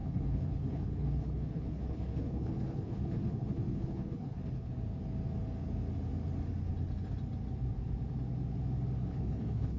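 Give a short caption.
Steady engine and tyre noise of a vehicle driving at highway speed, heard from inside the cabin.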